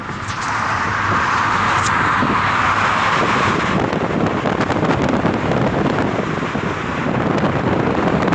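Road and engine noise inside a moving car, with wind rushing over the phone's microphone. Scattered clicks and rubbing from the phone being handled.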